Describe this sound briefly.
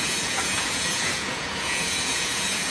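Automatic bottle conveyor and labelling machines running: the slat-chain conveyor carrying small glass dropper bottles makes a steady mechanical clatter.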